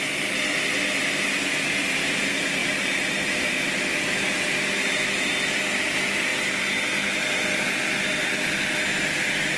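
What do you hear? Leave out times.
Woodworking machinery running steadily in a joinery workshop: a continuous rushing, whining hiss that slowly wavers, over a steady low hum. This is typical of a dust-extraction system and a circular saw running idle.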